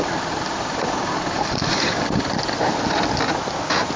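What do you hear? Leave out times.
A small plastic boat under way, with a faint steady hum under irregular knocks and creaks from the hull and the gear aboard.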